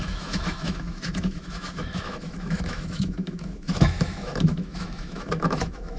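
Handling noise of cable plugs being worked into the back of a Garmin fish finder mount: irregular small plastic clicks, knocks and scrapes, over a low steady hum.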